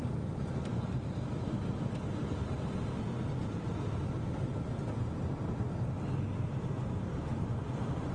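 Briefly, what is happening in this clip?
Steady road and engine noise heard inside a moving car's cabin, heaviest in the low end.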